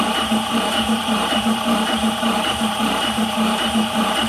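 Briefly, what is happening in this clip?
High-pressure PCP air compressor running steadily under load, filling a 180 cc airgun air cylinder toward 200 bar. It makes a strong, even hum with a fast, regular pulsing.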